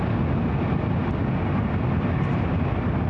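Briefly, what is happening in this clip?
Steady running noise of an N700-series Shinkansen heard from inside a passenger car: an even, low rumble with no change in level, and faint clicks now and then.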